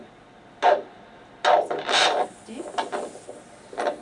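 Handheld vascular Doppler ultrasound giving the ankle artery's pulse sounds through its speaker, noisy beats about one a second, as the blood pressure cuff is let down. The beat coming back marks the ankle systolic pressure.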